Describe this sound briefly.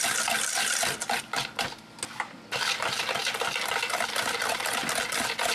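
Wire balloon whisk beating thick cake batter in a stainless steel mixing bowl.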